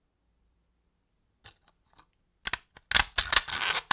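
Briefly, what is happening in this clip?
A short burst of metallic clattering.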